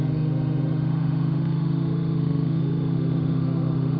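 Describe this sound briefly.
Multicopter's electric motors and propellers droning loudly and steadily, recorded on board the craft, with the pitch wavering slightly as it flies.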